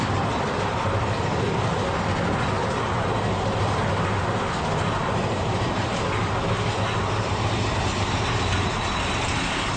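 Big Thunder Mountain Railroad mine-train roller coaster running along its track: a steady, loud rumble and clatter of the train's wheels on the rails.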